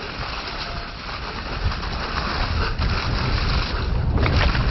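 Wind rush on a mountain biker's helmet-camera microphone with a low rumble, the noise of riding over a muddy, leaf-covered trail, growing louder from about two seconds in.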